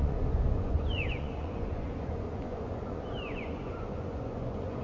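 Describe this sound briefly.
Small bird calling.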